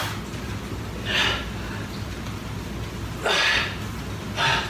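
A man breathing hard with effort: short, forceful exhales, four of them, the loudest about three and a half seconds in.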